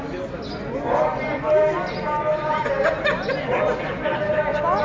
Record by : Alexandros Hadjitimotheou